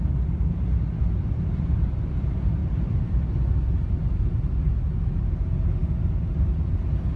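Steady low rumble of an airliner's engines and air systems heard inside the passenger cabin, with the plane on the ground before takeoff.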